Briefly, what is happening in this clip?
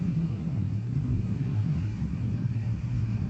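Airbus A319 jet engines spooling up for takeoff.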